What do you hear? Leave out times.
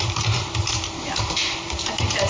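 Irregular quick clicks and light taps, like keys being typed, mixed with soft low thuds.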